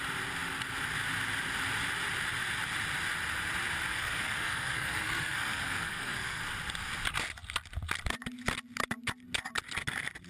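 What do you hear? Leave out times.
Snowmobile engine running hard with a loud steady rushing noise.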